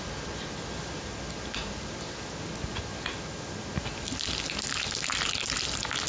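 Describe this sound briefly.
Wire whisk beating softened cream cheese in a glass bowl: quick squelching, scraping strokes of the wires through the thick cheese and against the glass.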